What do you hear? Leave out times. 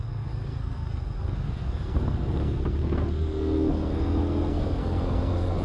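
Vehicle driving along a rough laterite dirt track: a steady engine and road rumble, with scattered knocks from the bumpy surface.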